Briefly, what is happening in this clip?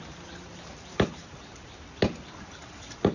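Eight sharp chopping blows on wood: four in quick succession.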